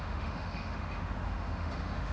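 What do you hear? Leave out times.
Steady low rumble of a diesel locomotive approaching slowly.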